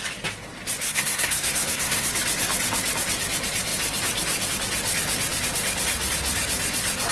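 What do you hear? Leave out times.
Sandpaper rubbed by hand back and forth along a wooden snooker cue butt in fast, even strokes.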